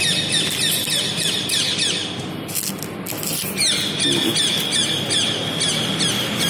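Rapid high-pitched chirping, short falling chirps about four or five a second, over a steady high thin tone.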